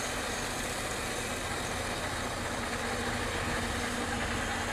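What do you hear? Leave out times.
Diesel earthmoving machinery running steadily at a working pace.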